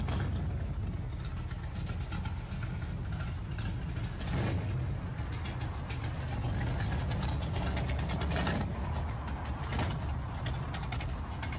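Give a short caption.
A classic Ford Mustang's engine running.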